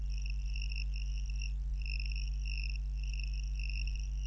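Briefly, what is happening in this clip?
Insects chirring steadily in short pulses, with a steady low electrical hum underneath.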